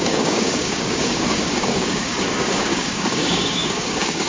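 Passenger train coaches rolling past at speed: a steady rumble of wheels on the rails.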